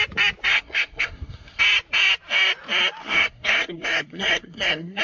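Duck call blown in hen-mallard quacks: about six short, quick quacks, then a steady run of about a dozen longer, louder quacks at roughly three a second.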